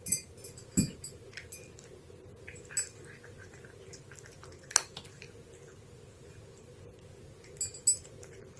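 A cat eating from a bowl: faint, irregular chewing clicks, about half a dozen of them sharper, over a low steady hum.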